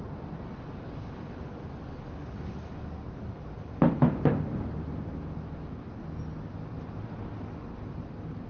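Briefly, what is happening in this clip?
Distant aerial firework shells bursting.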